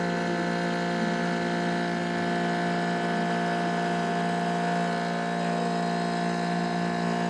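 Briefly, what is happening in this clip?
Pocket NC desktop five-axis CNC mill running as it cuts a chamfer on an aluminium part: a steady spindle whine with several fixed tones.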